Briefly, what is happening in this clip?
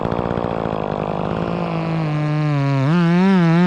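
A chainsaw revving up and down again and again while cutting in a tree.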